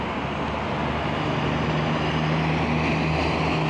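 Steady road-traffic noise from a city avenue below. A low engine hum comes in about a second in, and the whole grows slowly louder.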